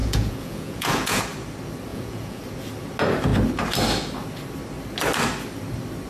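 Sharp clicks and knocks from a newly fitted steering wheel and its quick-release hub being gripped and worked by hand in a car cabin, coming in pairs every second or two.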